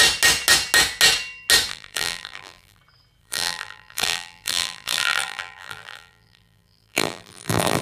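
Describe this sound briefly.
A hammer striking metal BMX bike parts.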